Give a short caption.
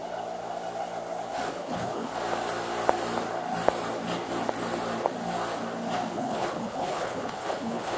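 Hermetic refrigerator compressor running with a steady hum while its own suction draws fresh compressor oil in through a tube.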